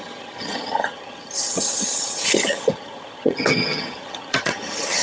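Scattered knocks and taps, with rustling and a baby's breathy snorts; the sharpest knocks come in a cluster near the end.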